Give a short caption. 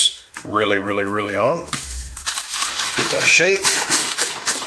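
Water poured from a plastic jug into a plastic measuring cup and on into a plastic chemical bottle while mixing photographic colour developer, with knocks and clatter of the plastic containers being handled and set down.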